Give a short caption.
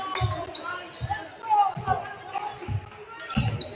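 A basketball bouncing on a hardwood gym floor, dribbled in irregular thuds, under voices shouting across a large hall.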